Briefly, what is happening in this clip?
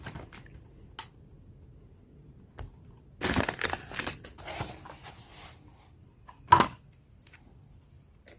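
Plastic snack wrappers crinkling and tearing as packets are unwrapped by hand, in irregular bursts separated by short pauses.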